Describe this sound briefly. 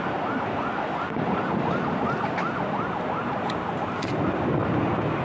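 Distant fireworks going off as scattered sharp bangs, about eight of them spread irregularly, over a steady warbling background din.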